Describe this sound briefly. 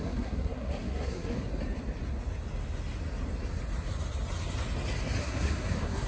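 Cars of a slow-moving manifest freight train (covered hoppers, boxcars and autoracks) rolling past: a steady rumble of steel wheels on the rails.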